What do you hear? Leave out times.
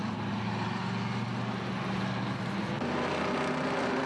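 Late model stock car V8 engines running at speed on a paved oval, several engines at once. Their notes rise and fall as the cars come and go and change throttle.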